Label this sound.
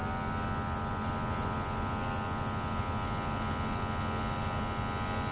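electric motor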